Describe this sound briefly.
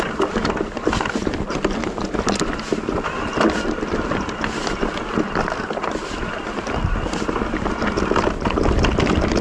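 Cube e-mountain bike rolling over a rough, stony trail: tyres crunching on loose rock and the bike rattling, with many irregular clicks and knocks.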